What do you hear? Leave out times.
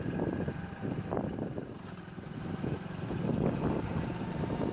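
Hero motorcycle riding along a road, its engine running steadily under way, with wind buffeting the microphone in uneven gusts.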